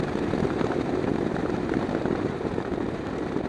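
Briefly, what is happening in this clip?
Suzuki Sixteen scooter under way at road speed.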